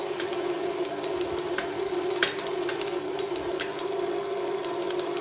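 A steady hum held at one pitch, with a few faint ticks scattered through it.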